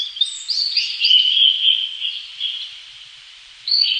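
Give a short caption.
Caged lovebirds chattering.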